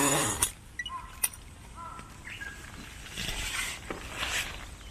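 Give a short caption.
Wild birds singing.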